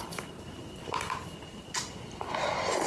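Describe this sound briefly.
Close-miked mukbang eating of braised pig colon and cucumber salad.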